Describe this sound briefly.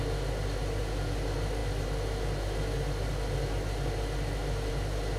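Ship's engine room machinery running with a loud, steady drone: a deep low rumble with a few constant hums above it, unchanging throughout.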